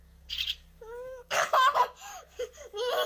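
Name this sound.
child laughter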